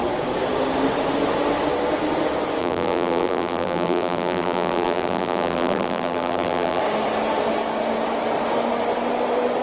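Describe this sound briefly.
Merseyrail third-rail electric multiple unit pulling out of an underground platform: loud running noise with a traction motor whine that rises in pitch as it accelerates.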